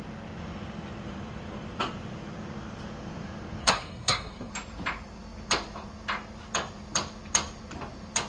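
Hammer striking metal in a steady rhythm of about two to three blows a second, starting about three seconds in after a single knock, as parts of a fairground ride are knocked into place. A steady low mechanical hum runs underneath.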